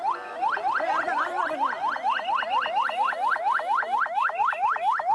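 Police vehicle siren on a fast yelp: each wail rises sharply and drops back, about four times a second, then cuts off just before the end.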